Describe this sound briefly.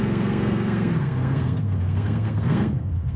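Supercharged engine of a 1,700 hp burnout car, heard from inside the cabin while driving.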